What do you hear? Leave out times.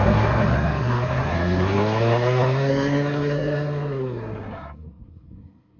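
Chevrolet S10 pickup's engine idling.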